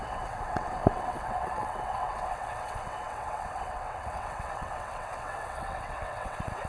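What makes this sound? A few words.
pouring water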